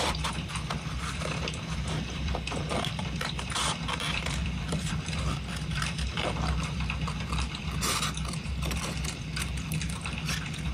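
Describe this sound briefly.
Small scissors cutting printed paper in separate snips, with paper rustling and handling between them.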